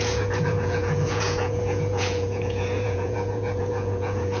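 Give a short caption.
Newfoundland dog panting rapidly and steadily in first-stage labour.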